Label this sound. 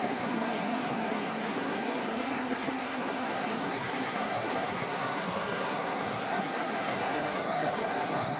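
fire engine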